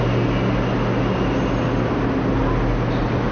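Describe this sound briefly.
Rubber-tyred Santiago Metro Line 1 train pulling into an underground station.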